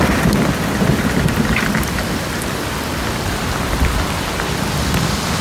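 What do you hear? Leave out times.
Heavy rain falling steadily on the boat and the water, with an uneven low rumble underneath and a few faint drop ticks.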